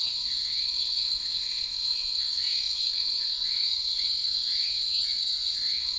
種瓜路.草楠, 桃米里 - early morning
in the wetlands, Bird sounds, Insects sounds, Cicada sounds